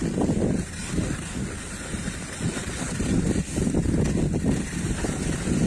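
Skis sliding over packed, tracked snow on a downhill run, with wind buffeting the microphone. The result is an uneven low noise that swells and dips with no steady tone.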